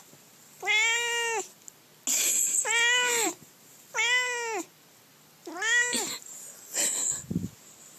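Domestic cat meowing four times, drawn-out meows that each rise and then fall in pitch, about one and a half seconds apart. A couple of short noisy bursts come between them, one just before the second meow and one near the end.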